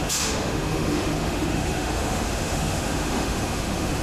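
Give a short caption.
Electric dough kneader running with an empty stainless-steel bowl: a steady motor hum as the kneading arm turns.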